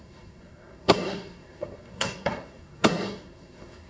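Portable chiropractic table knocking sharply under hand thrusts on the back of a patient lying face down, as in a drop-table adjustment. There are loud knocks about one and three seconds in, with a quick double knock between them.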